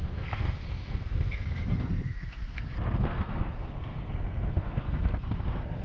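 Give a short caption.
Strong wind buffeting the microphone in a steady roar, with water rushing and splashing along the hull of a small sailboat beating upwind through chop, rising and falling in surges.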